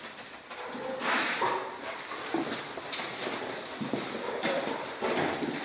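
A detection dog working over wooden scent boxes: short, noisy sniffs and scuffs of its paws on the boxes and floor, in separate bursts a second or so apart.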